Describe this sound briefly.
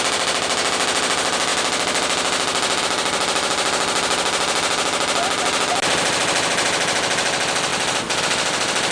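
Belt-driven workshop machinery, such as the lathe that turns and sands cricket bat handles, running steadily with a loud, dense mechanical noise.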